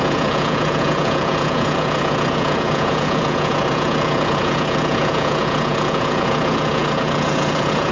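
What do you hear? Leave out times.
John Deere 5100E tractor's diesel engine idling steadily, its tone changing abruptly a few times.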